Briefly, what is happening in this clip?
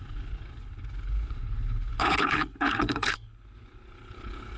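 ATV engine running while riding over rough ground, its revs rising and falling.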